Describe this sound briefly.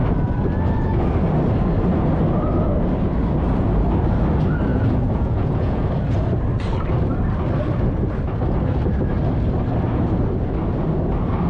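A mine-train roller coaster running along its track at speed, heard from the lead car: a loud, steady rumble and rattle of wheels on the rails.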